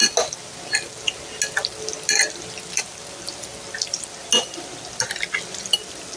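Metal fork stirring through soft ramen noodles with chicken and vegetables on a ceramic plate: faint, scattered clinks of the fork on the plate and soft wet squishes, the sharpest clinks under half a second in, midway and about four and a half seconds in.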